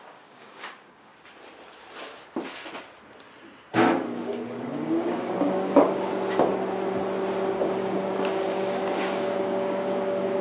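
Stick welder switched on about three and a half seconds in: a sudden, steady electrical hum with a cooling fan spinning up under it and settling to a constant drone. A few light clicks come first, and a couple more come while the electrode holder is handled.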